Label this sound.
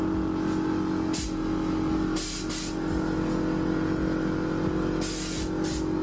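air compressor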